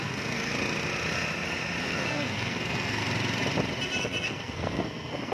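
Motorcycle riding along a street with two aboard: steady engine and road noise mixed with wind on the microphone. A brief horn-like toot sounds about four seconds in.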